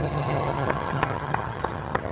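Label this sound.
basketball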